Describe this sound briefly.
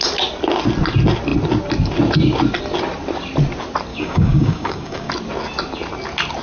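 Close-miked wet chewing and lip smacking of people eating fufu and bitter leaf soup by hand: irregular mouth clicks and smacks, a few of them louder than the rest.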